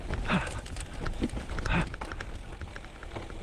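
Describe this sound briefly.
Gravel bike rolling over a rutted grass-and-dirt track, a steady rumble of tyres and wind.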